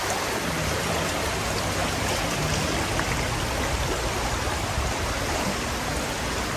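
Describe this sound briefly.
Shallow, fast-flowing stream running over rocks: a steady rush and babble of water.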